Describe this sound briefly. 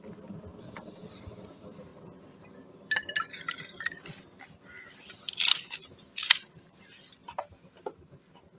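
Small pieces of dry wooden kindling clattering and cracking as they are handled and snapped by hand. There are scattered clicks.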